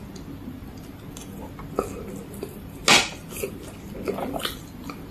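Close-up mouth sounds of a person eating soft cooked Maggi instant noodles by hand: small wet clicks and chewing, with one sharp, loud smack about three seconds in as a mouthful of noodles is drawn in.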